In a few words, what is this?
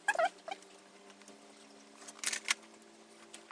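animal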